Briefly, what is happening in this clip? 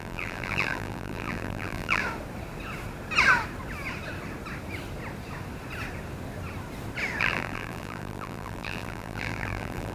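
Birds calling over and over: many short calls that slide downward in pitch, with a higher trill now and then.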